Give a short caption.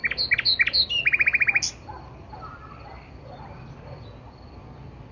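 Nightingale singing in separate phrases of rapid repeated notes and trills with pauses between them.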